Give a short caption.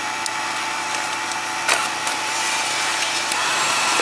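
Steady blowing hiss inside a truck's cab.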